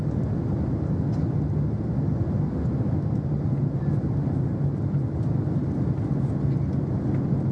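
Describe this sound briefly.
Steady low roar of a Boeing 767-300's cabin noise, jet engines and rushing air, as the airliner lands.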